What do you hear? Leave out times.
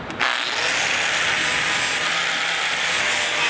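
Angle grinder with a flap disc grinding the edges of plasma-cut steel parts to clean up the cut edges.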